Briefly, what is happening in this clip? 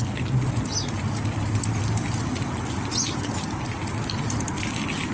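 Steady low rumble of wind and tyre noise while riding along a paved path, with a few short bird chirps scattered through it.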